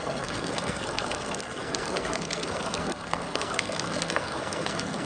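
Street fountain running: water spouting from a stone figure's mouth and trickling down into the basin. It makes a steady splashing rush with many small patters and drips.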